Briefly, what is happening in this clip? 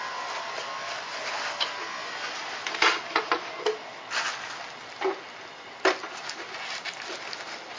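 Plastic clicks and snaps as bulb sockets are twisted out of one car tail light housing and into another.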